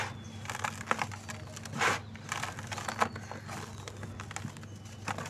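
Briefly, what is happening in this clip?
Dry red dirt bars crunching and crumbling in the hands, loose dirt pouring into a plastic tub.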